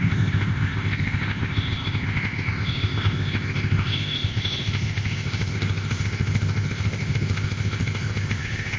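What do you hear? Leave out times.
Bajaj Dominar 400's single-cylinder engine idling steadily through its twin-outlet exhaust.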